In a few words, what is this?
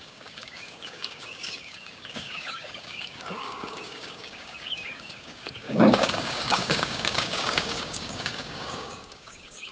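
warthog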